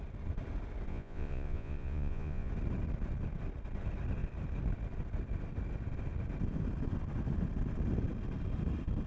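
Harley-Davidson Iron 883's air-cooled 883 cc V-twin running steadily at cruising speed on the road, mixed with wind rushing over the microphone.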